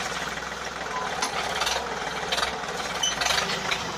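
Yanmar 1145 tractor's diesel engine running steadily, with a few sharp knocks and clanks over it through the middle.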